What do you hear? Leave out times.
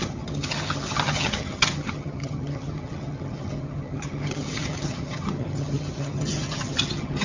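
Ringgit banknotes and paper envelopes rustling and crinkling as hands sort and leaf through a stack of notes, with many irregular sharp crinkles throughout. A steady low hum sits underneath.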